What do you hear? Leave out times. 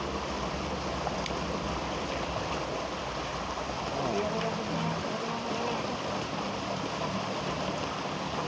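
Shallow river rushing over rocks around the waders: a steady, even rush of water.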